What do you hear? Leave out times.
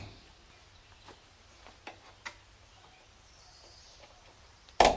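Clicks and knocks of an electrical plug being pushed into and pulled out of a wall outlet.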